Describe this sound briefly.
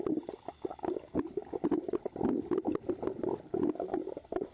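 Scuba regulator exhaust bubbles gurgling, heard underwater: a loud, continuous crackle of bubbles that swells and fades with each breath.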